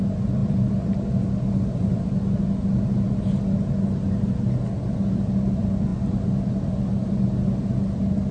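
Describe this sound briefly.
Sydney Trains electric suburban train heard from inside the carriage: a steady running rumble and hum of the motors and wheels on the track, with a few faint clicks.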